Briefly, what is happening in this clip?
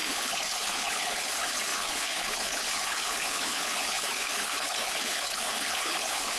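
Small waterfall, several streams falling over rocks and splashing steadily into a shallow pool.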